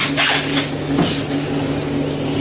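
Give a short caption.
Close, soft kissing: a few wet lip smacks.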